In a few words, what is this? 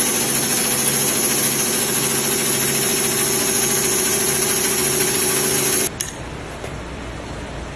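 bandsaw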